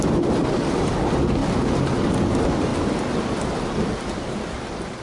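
Rolling thunder over steady rain, swelling up at the start and slowly fading away.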